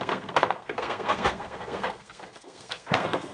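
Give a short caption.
Goose decoys being shifted and pulled out inside an enclosed cargo trailer: irregular thunks and clatter with rustling.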